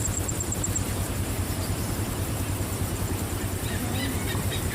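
A fast, even, high-pitched ticking, about nine ticks a second, that stops about a second in. After it there is only a faint outdoor background, with a few faint high chirps near the end.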